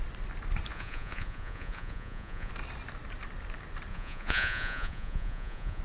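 Typing on a computer keyboard: an irregular run of quick key clicks, with a short hiss about four and a half seconds in.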